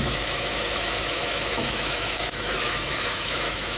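Onion and tomato masala sizzling in an aluminium pressure cooker as a metal spatula stirs it, with a few light knocks of the spatula against the pan.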